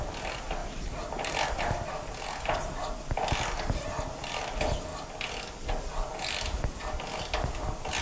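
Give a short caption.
Hand ratchet wrench clicking in short irregular runs as bolts are tightened into a transmission mount on the car chassis.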